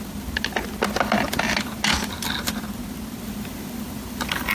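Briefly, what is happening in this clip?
Small hard plastic clicks and taps as the doors of a miniature toy refrigerator are opened.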